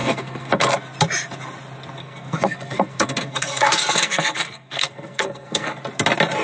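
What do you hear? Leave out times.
Irregular scraping, rubbing and knocking as tools and materials are handled inside a cramped under-sink kitchen cabinet, with a tape measure in use, in clusters over a steady low hum.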